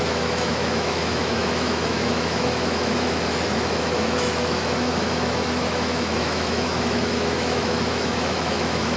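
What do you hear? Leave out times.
Mensch sand bedding truck running steadily, its engine humming while the conveyor throws sand out into the cow stalls.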